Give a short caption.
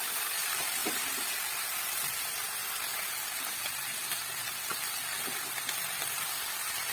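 Chopped leafy greens sizzling in hot oil in a metal pan, just added: a loud, even hiss that eases off a little as the leaves wilt, with a few faint clicks.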